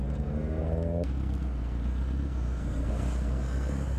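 Motorcycle engines idling at a junction, the low steady rumble of a Kawasaki Z800's inline-four underneath. For about the first second an engine note rises in pitch as a bike revs, then cuts off suddenly.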